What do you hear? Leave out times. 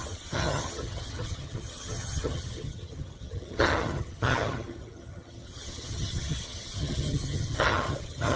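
Steam locomotive hissing steam steadily.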